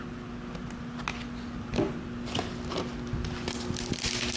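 Trading cards and a foil card-pack wrapper being handled: a few soft clicks at first, then a denser crinkling near the end.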